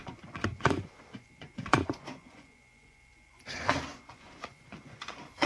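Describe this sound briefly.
Close handling noises of a small folded paper note being worked open in the hands.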